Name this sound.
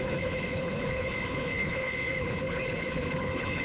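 freight train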